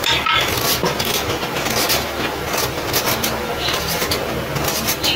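Kitchen knife shaving the skin off a white radish (mooli) in short, faint scraping strokes, a few louder ones in the first second.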